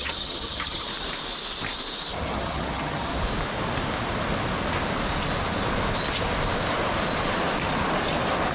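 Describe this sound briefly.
Insects buzzing in a steady high chorus, with footsteps on a paved path.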